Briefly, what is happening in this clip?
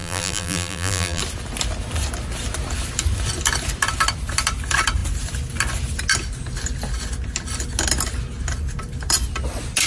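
Steel hex key working the small 3/16 hex screws on a vacuum pump's cam lobe: scattered light metallic clicks and taps as the key is seated, turned and shifted against the screw heads and metal housing.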